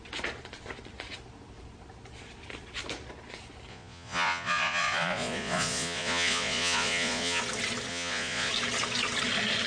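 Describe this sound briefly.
A kitchen tap runs in a steady stream into the sink while dishes are washed by hand.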